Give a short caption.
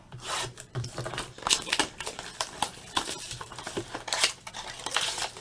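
Cardboard packaging of a Topps Triple Threads football card box being worked open by hand.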